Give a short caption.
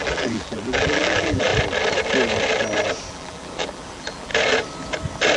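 Indistinct voices talking close by, mixed with repeated short knocks and scrapes as an electric RC rock crawler climbs and scrabbles over a boulder.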